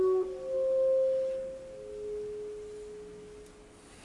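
Clarinet playing long, nearly pure held notes in a slow step downward, the last note fading away near the end.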